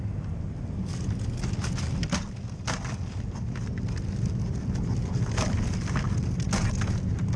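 Irregular clattering and scraping as blue crabs are shaken out of a wire crab pot, over a steady low rumble.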